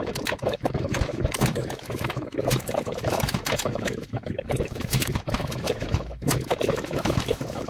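Irregular sharp knocks and clicks, about half a dozen louder ones among smaller ticks, over a low murmur of voices.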